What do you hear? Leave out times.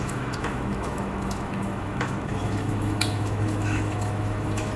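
Tableware clattering at a meal: scattered small clicks of plates and cutlery.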